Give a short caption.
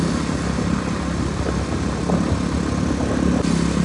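Motorcycle engine running steadily under way, over a steady rushing noise.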